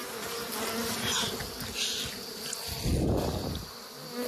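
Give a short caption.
Wild honeybees swarming, a steady droning buzz, with several sharp knocks close by.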